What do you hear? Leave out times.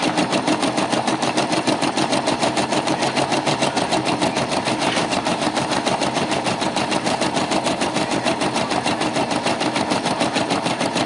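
Brother SE425 embroidery machine stitching a design, its needle running at a steady, rapid, even rate while the hoop moves the fabric.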